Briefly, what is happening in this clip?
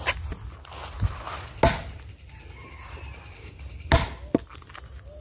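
Axe chopping into a log to hollow out a wooden mortar.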